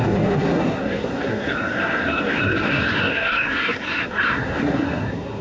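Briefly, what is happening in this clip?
A flock of birds calling over and over in short, quick calls over the wash of surf.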